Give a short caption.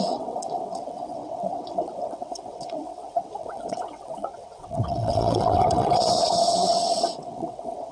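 Scuba diver breathing through a regulator underwater.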